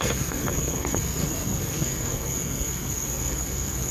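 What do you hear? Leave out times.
A night chorus of crickets trilling steadily at a high pitch.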